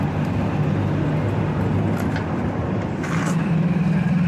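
A steady low mechanical hum, like an idling engine, with a few short rustles of soil being handled around the planter.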